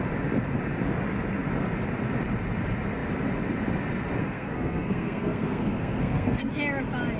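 Steady road and engine noise of a moving Hyundai car, heard from inside the cabin.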